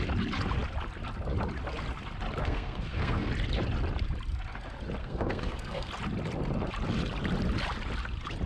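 Wind rumbling on the microphone, with water lapping and splashing against a kayak hull on a choppy sea.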